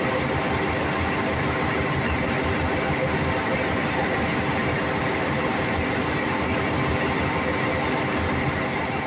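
Steady rumble and hum of a passenger train, with many steady machine tones under a dense noise. It begins to fade out near the end.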